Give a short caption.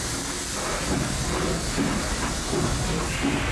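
Steam locomotive hissing steadily as steam jets from its cylinder drain cocks.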